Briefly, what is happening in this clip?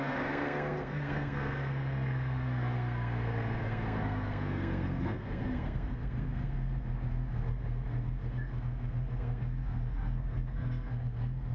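Race car engine heard from inside the stripped cabin.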